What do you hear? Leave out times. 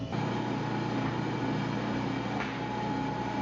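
Woodworking power tools at work.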